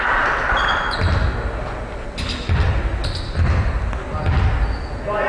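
A basketball bounced on a hardwood gym floor: about four dull thuds roughly a second apart, the shooter's dribbles before a free throw. A few short high squeaks come in between, and a voice calls out near the end.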